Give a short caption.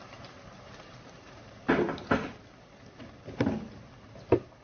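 Cornflour-and-egg coated chicken pieces deep-frying in hot oil in a kadai, a steady sizzle with bubbling.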